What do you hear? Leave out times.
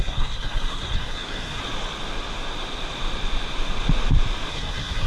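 Steady rush of river water with wind buffeting the microphone, broken by a few dull low thumps.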